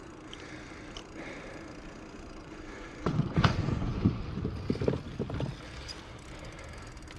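Bicycle tyres rolling across the wooden planks of a small footbridge: a run of knocking and rattling from about three seconds in, lasting about two and a half seconds. Before and after it, a steady low rumble of the bike rolling on an asphalt path.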